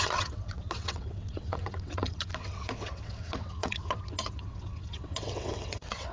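Metal spoons clinking and scraping against ceramic plates during a meal: many short, sharp clicks at an irregular pace.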